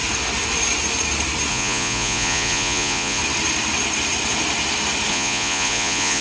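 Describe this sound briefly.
Large vertical sawmill band saw running: a steady hiss with a constant high whine.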